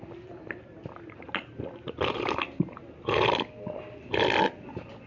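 A person slurping a drink from a glass: small mouth clicks, then three short, loud slurps about a second apart.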